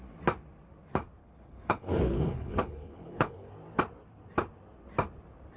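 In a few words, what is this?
hammer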